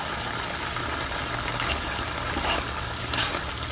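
Coconut-milk curry sauce bubbling at a boil in a pan: a steady soft bubbling hiss with a few small pops.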